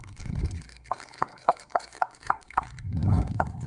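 A quick, evenly spaced run of short pitched pops, like water drops, about four a second. Twice, low rushing swells rise under them as a hand sweeps close to the microphone.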